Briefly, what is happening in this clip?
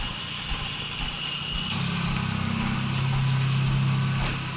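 Footsteps walking along a street, heard as regular soft thumps.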